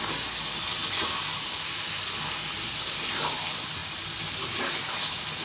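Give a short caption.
Beef pieces in a spiced oil masala sizzling in a karahi while being stirred and scraped with a spatula, the sautéing (bhuna) stage of a beef curry.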